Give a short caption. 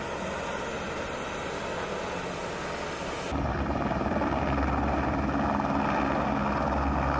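Twin-engine turboprop plane taxiing, its propellers droning steadily.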